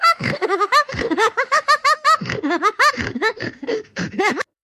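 Hearty laughter: a long run of quick 'ha-ha' bursts, each rising and falling in pitch, that cuts off abruptly about half a second before the end.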